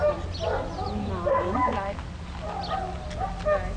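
Puppies barking and yapping in short calls, a few sharper yaps standing out, over indistinct voices of people talking.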